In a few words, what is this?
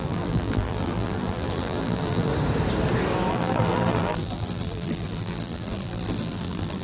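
cicada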